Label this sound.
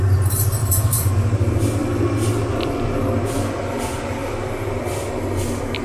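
gas burner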